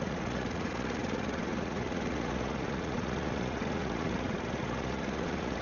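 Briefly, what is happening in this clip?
Helicopter in steady cruise heard from inside the cabin.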